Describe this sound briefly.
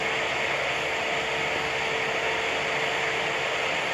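Steady hiss of background noise with a faint, constant hum underneath; nothing else happens.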